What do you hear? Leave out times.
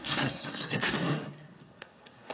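DeWalt cordless drill-driver running in short bursts, backing a rusted, stuck pivot screw out of a pair of scissors: the screw is now turning free rather than shearing.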